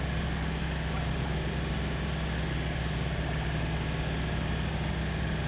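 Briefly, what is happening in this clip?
Light propeller aircraft's piston engine and propeller running at steady power, a constant drone over broad hiss.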